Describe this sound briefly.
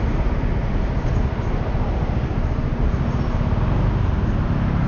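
Honda PCX 150 scooter on the move: its single-cylinder engine and road noise under a steady rumble of wind on the action camera's microphone.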